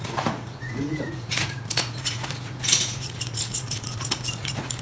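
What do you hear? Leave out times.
Hand ratchet wrench clicking in quick runs as bolts at the camshaft of a Suzuki K6A cylinder head are turned, with scattered metal tool clinks between.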